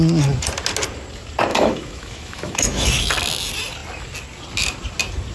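A man's voice held on one steady note at the start, then a few sharp clicks and knocks with a short rustle in between, the sounds of handling at close range.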